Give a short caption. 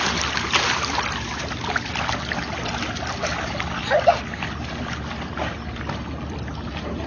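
A dog jumping into a swimming pool.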